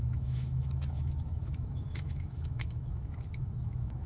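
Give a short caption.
Hens pecking at the dirt in a pen: scattered sharp clicks over a steady low rumble.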